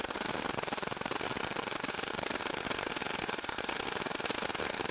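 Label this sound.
MIG welder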